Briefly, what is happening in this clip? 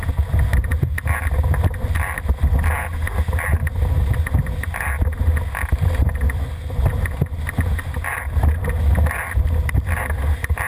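Strong wind buffeting the boat-mounted camera's microphone as a loud, steady low rumble. Over it, water rushes and splashes against the hull of a Cherub dinghy sailing fast downwind under spinnaker.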